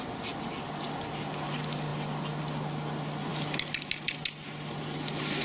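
Five quick, sharp clicks in a row about three and a half seconds in, over a faint steady low hum.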